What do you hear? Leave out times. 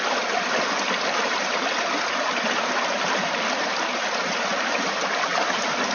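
Shallow creek water rushing fast over rocks, a steady close-up rush with splashing and gurgling.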